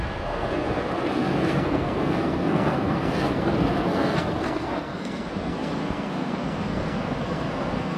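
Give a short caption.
Shallow mountain river rushing steadily over rocks and rapids, with wind rumbling on the microphone.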